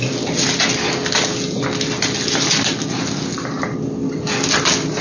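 A small dog nosing and pawing at a ball on a rug: scattered soft scuffs and taps, over a faint steady hum.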